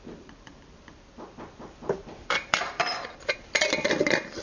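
A spoon clinking and scraping in a glass jar of salt, then the jar's lid being screwed on: a run of sharp clinks and grating scrapes in the second half.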